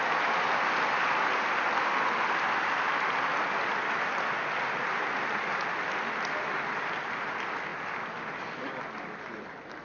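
Large audience applauding steadily, dying away over the last couple of seconds.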